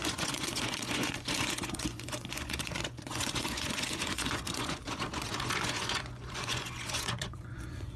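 Clear plastic bag of resin model parts crinkling and rustling as hands open it and pull parts out, in uneven spells with a short break about three seconds in, dying down near the end.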